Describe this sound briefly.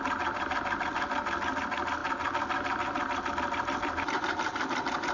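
Small homemade machine of an electric motor driving rubber belts, pulleys, flywheels and crank linkages, running at speed with a fast, even mechanical clatter and whir.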